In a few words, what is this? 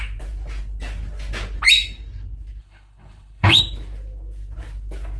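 parrot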